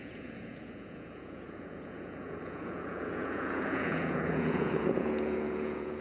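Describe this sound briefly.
Road traffic.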